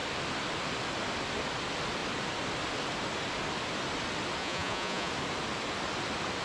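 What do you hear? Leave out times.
Waterfall's rushing water: a steady, even noise with no pitch.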